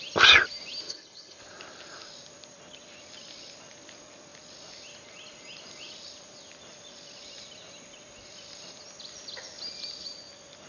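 A fishing rod cast with a tiny, light spoon lure: one short whoosh about half a second in. Faint steady insect chirring follows.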